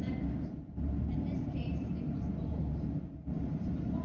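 A woman speaking over a loud, steady low rumble that runs on without a break, even through the pauses in her speech.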